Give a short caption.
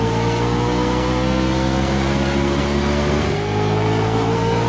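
A car engine accelerating hard through the gears.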